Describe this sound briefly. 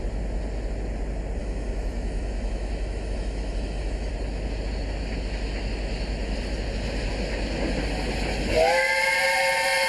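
Whistle of BR Standard Class 7 'Britannia' steam locomotive 70013.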